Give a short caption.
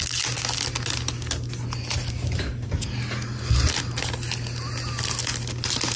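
Wrapper of a baseball card pack being torn open and crinkled in the hands.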